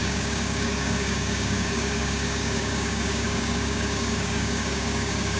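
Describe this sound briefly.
Motor of a gold-jewellery cutting (chilai) machine running with a steady, unchanging hum.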